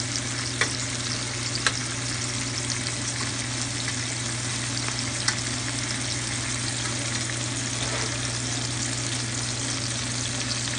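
Beef liver, onions, tomato and a serrano pepper sizzling steadily in olive oil in a frying pan, over a steady low hum. A few sharp metal clicks of a fork against the cookware come about a half, one and a half and five and a half seconds in.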